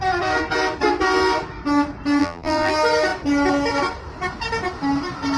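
Bus telolet horn, a multi-tone air horn, playing a quick tune of short notes that step up and down in pitch, over the hiss of road and engine noise.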